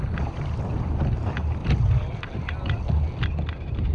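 Wind buffeting the camera microphone as a steady low rumble, with scattered sharp clicks and taps.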